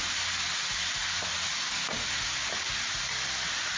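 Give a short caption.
Rice and sliced pork sausage sizzling as they are stir-fried in a stainless steel wok, with a steady hiss and the metal spatula scraping and clinking against the pan many times.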